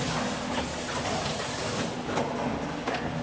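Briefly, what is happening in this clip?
DC88 die-casting machine running: a steady mechanical hum and noise, broken by several sharp metal clanks and knocks.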